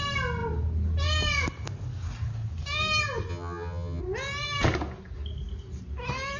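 Long-haired domestic cats meowing angrily at each other during a face-off: five drawn-out meows, each rising then falling in pitch. A sharp click about four and a half seconds in.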